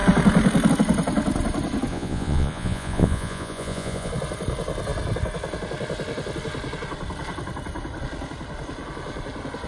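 Radio-controlled scale Bell UH-1 Huey helicopter flying past with its onboard Huey sound system, a rhythmic rotor chop that is loud at first and fades as it flies away. There is a short thump about two and a half seconds in.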